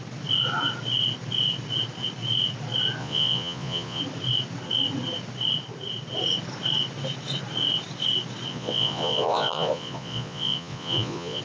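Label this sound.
cricket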